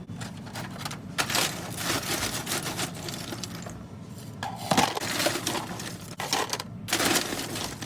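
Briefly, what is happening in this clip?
Plastic slotted scoop scraping and knocking against stainless-steel serving bins and a plastic tub as shrimp are scooped and dropped in: a run of irregular clatters and scrapes.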